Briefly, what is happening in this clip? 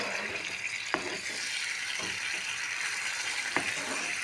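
Chunky tomato sauce sizzling in a pan while a spoon stirs it, scraping and knocking against the pan now and then.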